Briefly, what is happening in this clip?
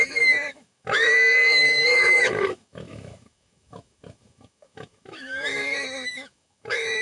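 Warthog squealing in distress while being attacked by African wild dogs.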